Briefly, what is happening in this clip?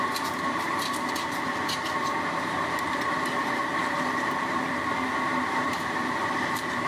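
A steady machine drone with several held tones, unchanging throughout.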